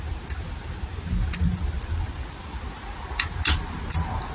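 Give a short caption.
Lock pick and tension tool clicking irregularly against the pins and keyway of a Nemef NF2 lock cylinder during single-pin picking.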